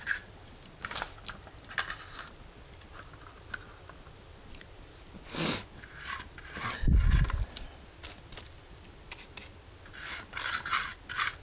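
Paintbrush bristles scratching in short dry-brush strokes across a plastic model locomotive shell, in scattered bursts. A single low thump a little past the middle.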